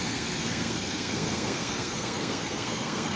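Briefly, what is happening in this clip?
Traffic driving through floodwater in the rain: a steady rush of water and tyre spray.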